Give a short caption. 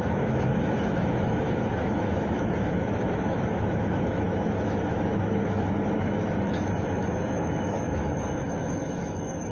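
Interior of a PAZ-32054 bus under way: the ZMZ-5234 V8 petrol engine running with steady road noise through the cabin.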